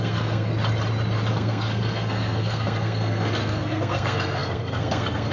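Tank with mine-clearing rollers on the move: the engine runs with a steady low drone over a continuous metallic clatter of tracks and rollers.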